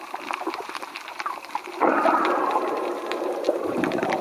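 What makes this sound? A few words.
underwater water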